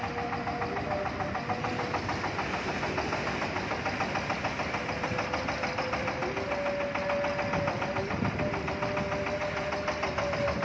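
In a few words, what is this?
diesel engine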